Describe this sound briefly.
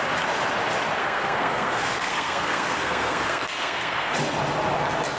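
Ice hockey play: skates scraping the ice and occasional clacks of sticks and puck over a constant loud rushing noise.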